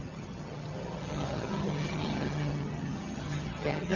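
A motor vehicle driving past, its engine sound swelling to a peak about two seconds in and then fading.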